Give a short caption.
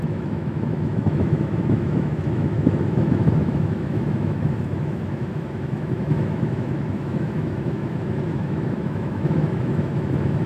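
Steady road and engine noise heard from inside a moving car's cabin, its tyres running on a wet road.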